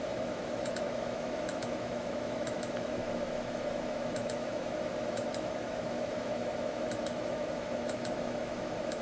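Computer mouse button clicking about once a second, each click a quick press-and-release pair, over a steady faint hum.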